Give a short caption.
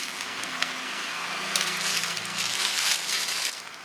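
Roadside food stall ambience: traffic noise from the street with a few passing swells, and scattered sharp clicks and knocks.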